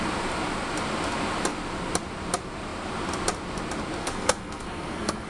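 Metal lever-press cheese breaker being worked, curd pushed through its wire grid into a pot: a few sharp metal clicks and clacks, mostly in the second half, the loudest about four seconds in, over a steady background hum.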